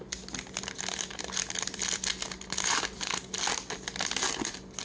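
A 2021 Topps Heritage trading-card pack wrapper being torn open and crinkled by hand: an irregular run of crackles and rips, loudest about three seconds in.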